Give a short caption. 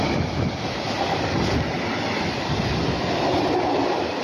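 Freight train of hopper wagons passing close by behind an electric locomotive, wheels rolling and clattering over the rails.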